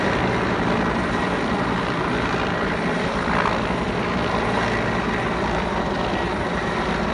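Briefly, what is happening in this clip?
Police helicopter circling low overhead: a steady, continuous rotor beat with engine noise, loud throughout.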